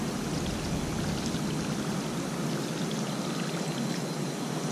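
Whopper Plopper 60 topwater lure being reeled across still pond water, its rotating tail churning the surface with a steady watery splashing.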